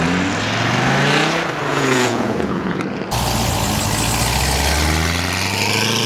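Cars accelerating hard away from the roadside. First a car's engine revs up twice as it pulls away. After a sudden cut, a C7 Corvette's V8 accelerates past with a strong low note that rises steadily in pitch.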